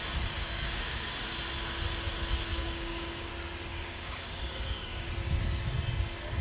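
Steady background noise with an irregular low rumble and a continuous hum; the rumble swells louder near the end.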